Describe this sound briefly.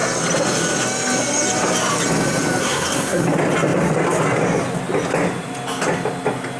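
Crown electric stand-up reach truck working its mast: a steady hum with a high whine from the electric drive and hydraulics.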